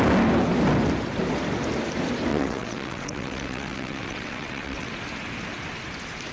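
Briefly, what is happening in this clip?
Heavy rain and floodwater rushing down a steep street.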